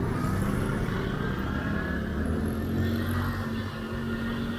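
Motorcycle engine running steadily while riding, heard from the bike itself as a low drone.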